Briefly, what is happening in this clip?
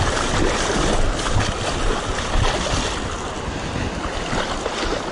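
Sea surf washing in on the shore, with wind buffeting the microphone and the noise rising and falling unevenly.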